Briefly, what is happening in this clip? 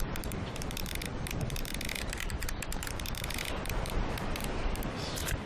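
Paper pages of a hand-drawn flipbook riffling off a thumb.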